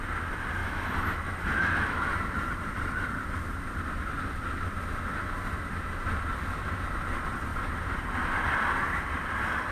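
Steady wind and rolling noise picked up by a camera on a moving bicycle, with passing motor traffic swelling up about one and a half seconds in and twice more near the end.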